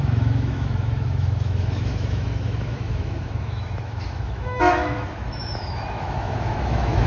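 A motorbike engine running with a low steady rumble that grows louder near the end, and one short horn beep about four and a half seconds in.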